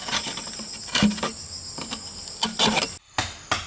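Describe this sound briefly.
A wooden club striking a chisel, cutting a rectangular hole into a bamboo pole.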